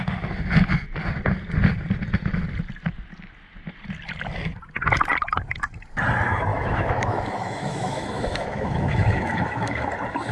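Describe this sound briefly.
Sea water sloshing and splashing against a handheld camera at the surface, with knocks.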